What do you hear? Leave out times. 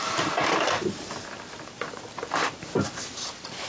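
Sony RCD-W100 CD drive mechanism working: a series of clicks and knocks as the button is pressed and the drive loads.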